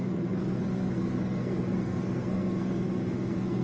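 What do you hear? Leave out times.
Cessna P210 Centurion's engine and propeller droning steadily in flight, heard from inside the cabin, at an even pitch and level with no power changes.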